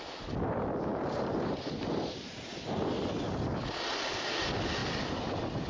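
Wind buffeting the microphone of a skier's camera during a downhill run, with the hiss of skis sliding on snow swelling and fading through the turns.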